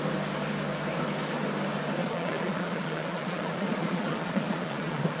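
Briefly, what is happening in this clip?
Steady hum and rushing of a recirculating fish-farm system's pumps and circulating water, running evenly without change.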